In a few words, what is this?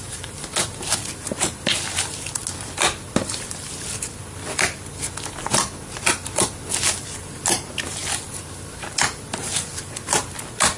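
slime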